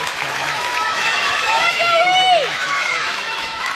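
Overlapping chatter and calls of many voices in a gymnasium, children's voices among them, with one higher voice rising and falling about two seconds in.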